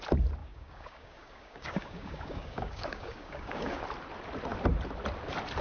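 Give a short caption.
Kayak on the move: irregular paddle strokes and knocks against the hull.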